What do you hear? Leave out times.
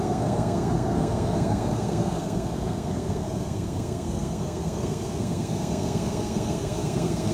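Steady vehicle engine and road noise heard from inside a slowly moving car.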